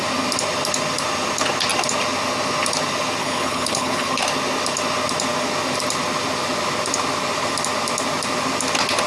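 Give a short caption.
Irregular, faint clicks of a computer keyboard and mouse, a few standing out more sharply, over a faint steady hum.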